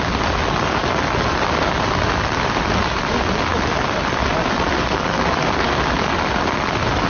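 Heavy rain falling steadily, a dense patter of many small drop impacts.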